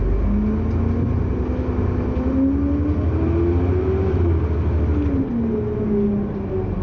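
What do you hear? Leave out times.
A bus's engine and drive heard from the driver's cab.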